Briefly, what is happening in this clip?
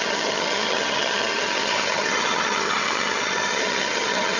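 Bullfinch Autotorch propane gas torch burning with a steady, loud hiss, its flame heating a steel joint for brazing with silver solder.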